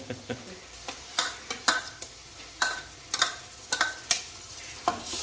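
A metal spoon stirring frying masala of ginger-garlic paste and green chillies in a large karahi, clanking against the pan over and over with a short metallic ring. The sizzling of the oil swells louder near the end.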